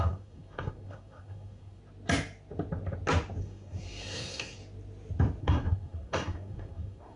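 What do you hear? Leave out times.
Sharp metallic clicks and taps of a lock-opening tool being worked inside a Mottura C28 European profile cylinder clamped in a vise, opening it without damage.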